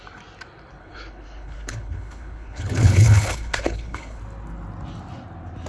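A brief splash of water about three seconds in, lasting under a second and the loudest sound here, with light clicks and taps before and after.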